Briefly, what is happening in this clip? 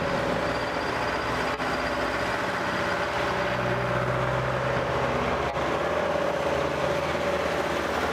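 Diesel tractor engines running as a line of tractors drives past one after another, the engine pitches shifting as each comes and goes, over a steady hiss of tyres on the wet road.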